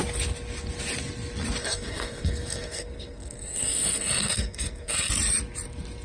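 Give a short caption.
Woven exhaust heat wrap being wound by gloved hands around a stainless steel turbo manifold: irregular rustling and scraping of the fabric against the pipes.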